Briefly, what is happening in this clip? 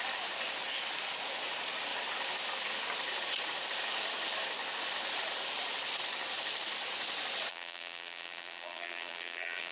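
Steady hiss of a high-pressure fire hose stream jetting from the nozzle, with a small portable fire pump engine running under load.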